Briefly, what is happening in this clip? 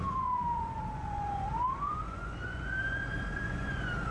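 Police sirens in traffic. First a fast warbling siren, which changes to a wail sweeping up and down.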